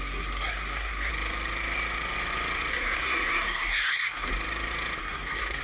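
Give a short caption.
Racing kart engine running hard, heard from on board the kart, its pitch rising and falling again and again as it accelerates out of corners and lifts into them.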